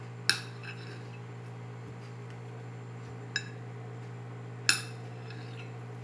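Kitchen knife cutting through peeled saba bananas and striking the ceramic plate beneath: three sharp, ringing clinks, the loudest about half a second in and about five seconds in, over a steady low hum.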